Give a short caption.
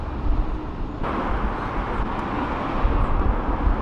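Cars driving past on a city street.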